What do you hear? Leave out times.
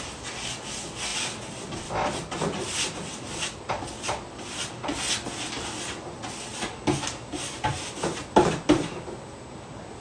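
Repeated irregular rubbing strokes of a brush spreading 3D matte gel over a chalk-painted wooden tabletop for decoupage.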